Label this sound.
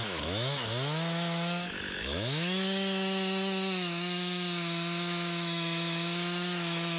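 chainsaw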